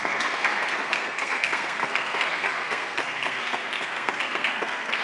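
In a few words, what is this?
audience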